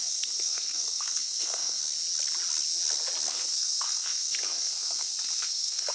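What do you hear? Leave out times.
Water sloshing and splashing in short irregular splashes as a small boat, swamped because its drain plug was left out, is handled and tipped in shallow water, over a steady high chorus of insects.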